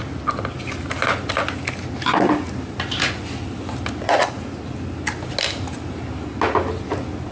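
A dozen or so scattered light clicks and clatters of a 2.5-inch laptop hard drive and its metal retaining bracket being handled and lifted out of a MacBook Pro's aluminium case.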